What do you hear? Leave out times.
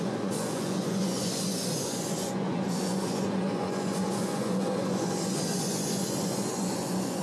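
Melbourne suburban electric train rolling slowly along the platform: a steady low hum under repeated rasping, scraping bursts from its wheels on the rails.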